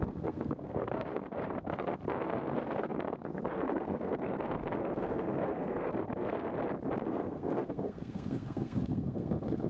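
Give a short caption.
A dog sled running over packed snow behind a team of huskies: a continuous scraping rush from the runners with frequent knocks and jolts. Wind buffets the microphone throughout.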